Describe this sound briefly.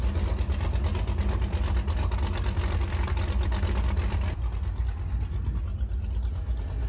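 30-foot Phantom Pro-Stock V offshore race boat's engine running at low, idle-level speed.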